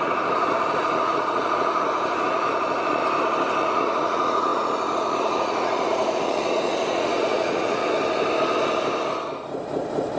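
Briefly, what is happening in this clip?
Radio-controlled model trucks and construction machines running.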